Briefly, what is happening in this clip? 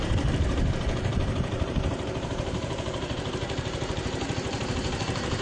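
A motor vehicle engine running steadily.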